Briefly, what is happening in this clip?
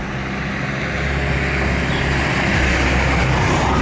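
A motor vehicle's engine approaching, its low steady hum growing gradually louder throughout.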